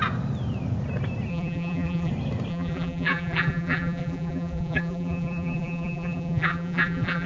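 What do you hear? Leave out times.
Eastern wild turkeys calling, with repeated rattling gobbles from the toms.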